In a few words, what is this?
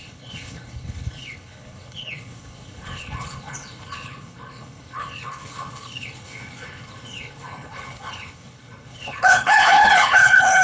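rooster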